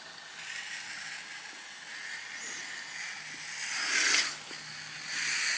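Ink-soaked twisted rope dragged across drawing paper: a faint scratchy brushing in a few separate strokes, the loudest about three and a half seconds in and another near the end.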